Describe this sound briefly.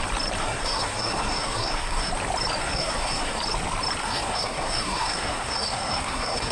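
Steady trickling of running water with small crackling splashes, and an insect chirping in short high pulses at a regular beat.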